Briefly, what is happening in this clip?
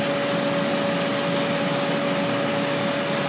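Willemin Macodel W408B five-axis mill running a corner-rounding cut on a stainless part under flood coolant: a steady hiss of coolant spray and machine noise.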